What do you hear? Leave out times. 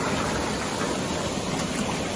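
Steady rush of a flowing river.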